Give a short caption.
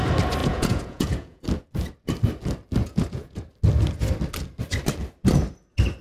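Badminton doubles rally: rackets strike the shuttlecock again and again in quick, irregular exchanges, over the background noise of an indoor arena.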